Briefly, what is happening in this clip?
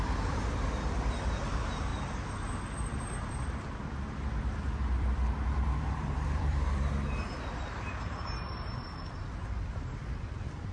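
Road traffic on a city avenue.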